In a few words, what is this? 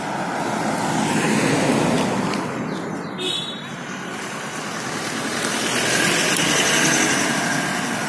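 car horn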